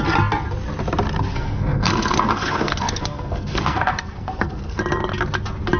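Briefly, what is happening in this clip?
Aluminium drink cans and plastic bottles clinking, rattling and knocking together as they are handled one by one and fed into the intake of a TOMRA reverse vending machine, with irregular clicks and clunks throughout.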